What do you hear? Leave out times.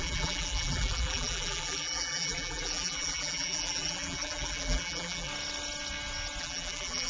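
Electric motor and main rotor of a large electric-converted RC helicopter.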